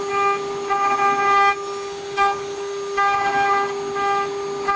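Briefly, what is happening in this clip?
CNC engraving machine spindle running with a steady whine while its cutter mills a copper dish.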